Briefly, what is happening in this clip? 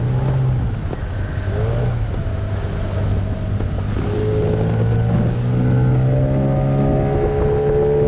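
Small outboard motor driving an inflatable dinghy across the water.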